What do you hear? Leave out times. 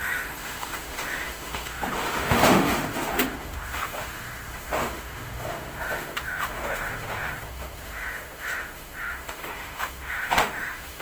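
Birds calling over and over in short repeated notes.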